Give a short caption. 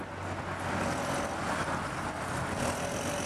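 Small engines of a youth ATV quad and a mini dirt bike running as they ride around a dirt lot.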